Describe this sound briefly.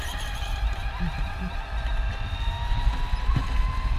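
Electric go-kart motor whining.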